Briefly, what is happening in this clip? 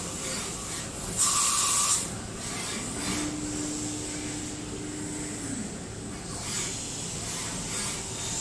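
Mazak vertical machining center running, over a steady machine hum.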